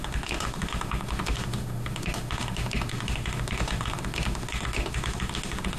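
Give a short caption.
Fast, continuous typing on a Womier K87 mechanical keyboard with Gateron Brown switches.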